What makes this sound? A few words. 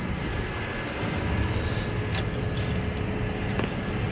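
truck engine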